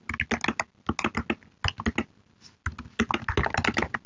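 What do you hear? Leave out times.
Computer keyboard typing, faint.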